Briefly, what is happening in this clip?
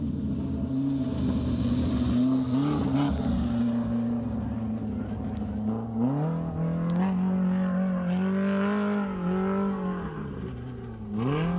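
Off-road race UTV engines running hard as the vehicles pass along the course. The pitch dips and climbs again several times, with sharp rising sweeps as they accelerate.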